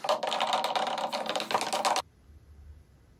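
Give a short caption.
A wooden stirring stick scraping and knocking against a plastic mixing jug while epoxy resin is stirred.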